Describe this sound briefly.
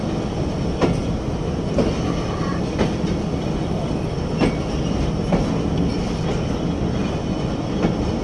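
Passenger train running on its rails, heard from an open coach door: a steady rumble of wheels with scattered clicks at the rail joints and a few faint wheel squeals.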